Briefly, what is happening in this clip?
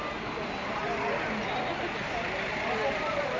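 Chatter of a queuing crowd of passengers over the steady noise of running bus engines.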